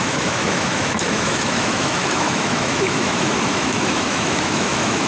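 Steady rushing background noise, with one sharp tap about a second in and a few faint ticks as a ceramic rice bowl and chopsticks are handled.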